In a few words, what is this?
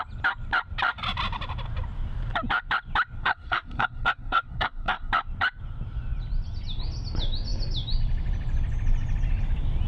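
turkey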